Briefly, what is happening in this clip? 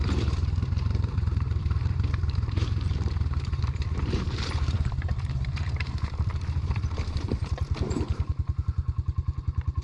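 KTM dirt bike engine running steadily at low speed over a rocky trail, with rocks clattering and knocking under the tyres. The engine note dips briefly for a moment late on.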